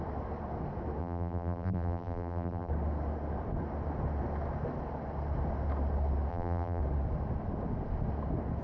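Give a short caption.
Mercury Verado outboard engine running steadily with the boat underway.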